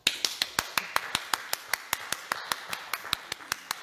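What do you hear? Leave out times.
The final cello and piano note fading away.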